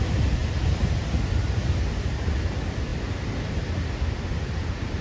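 Waterfall pouring into its pool, a steady rushing noise that is heavy in the low end.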